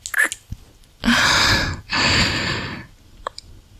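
A woman's close-miked kissing sounds: a few short wet lip smacks, then two long breathy sighs, one after the other.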